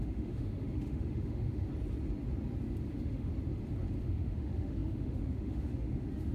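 Steady low rumble of engine and airflow noise inside an Airbus A320 cabin during the descent on final approach.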